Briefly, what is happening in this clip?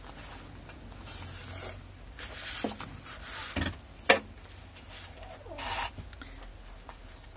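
Thread being pulled through fabric by hand as a buttonhole stitch is sewn: faint short swishes and cloth rustles as each stitch is drawn tight.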